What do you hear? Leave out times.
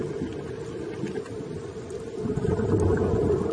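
Scuba diver breathing through a regulator underwater.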